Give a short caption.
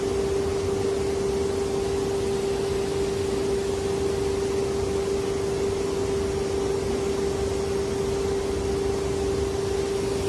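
Steady machinery hum: one constant pitch over an even hiss.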